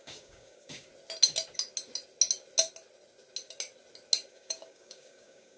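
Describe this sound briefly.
Kitchen utensils clinking and knocking against dishes: scattered single taps.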